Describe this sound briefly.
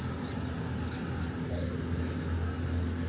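A vehicle running with a steady low hum, amid street ambience.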